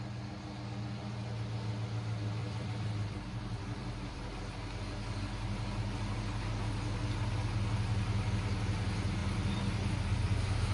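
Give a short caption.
Ford XW Falcon's engine running as the car drives slowly into the garage, a steady low rumble that grows louder as it comes close.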